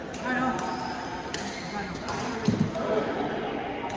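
Badminton hall sounds: voices echoing in the large room, two sharp clicks of rackets striking a shuttlecock, and a dull low thud about two-thirds of the way through.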